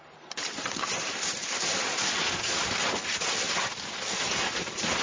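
Boots crunching through snow, a run of walking footsteps that starts abruptly about half a second in.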